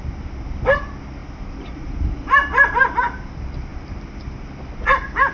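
A dog barking in short, sharp barks: single barks at first, then a quick run of four or five about two seconds in and another run of three near the end, over a steady low rumble.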